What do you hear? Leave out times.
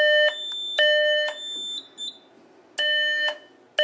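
Smoke detector's sounder base in alarm after a magnet test, sounding the temporal-three pattern.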